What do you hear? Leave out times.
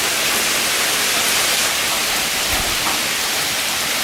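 Steady rain falling, an even hiss with scattered faint drip ticks.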